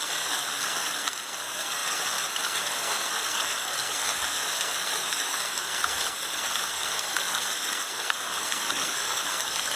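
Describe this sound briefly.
Water pouring over the boulders of a built natural-stone waterfall and splashing steadily into the pool below, a constant rushing splash.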